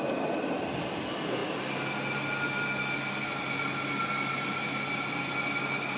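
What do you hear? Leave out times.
Step tile roll forming machine running, with its gearbox-driven roller stations and decoiler feeding steel roofing sheet through.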